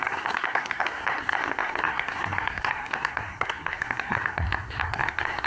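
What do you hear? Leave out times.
Audience applause in a theatre.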